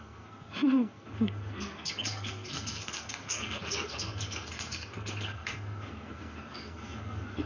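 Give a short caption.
Squeaky bug toy being chewed by a puppy.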